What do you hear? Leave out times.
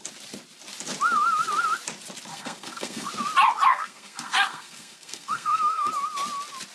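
A litter of young puppies yipping and whimpering.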